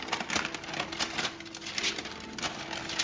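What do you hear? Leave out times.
Parchment paper crinkling and rustling as hands fold and roll it over a peanut butter candy roll: a quick, irregular run of small crackles.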